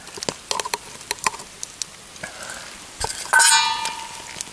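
Metal tongs clicking and clinking against camp cookware as boiled meat is lifted from an army mess pot into a stainless steel bowl. About three and a half seconds in comes one loud clink that leaves the metal ringing briefly, and another short clink near the end.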